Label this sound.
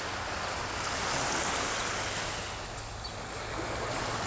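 sea waves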